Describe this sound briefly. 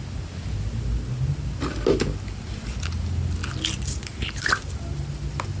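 Fingers squishing and pressing glossy slime, giving irregular sticky clicks and crackles.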